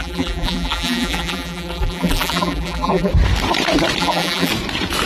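Footsteps crunching on dry leaves and snapping twigs, with irregular crackles that come in clusters a couple of seconds in and again near the end.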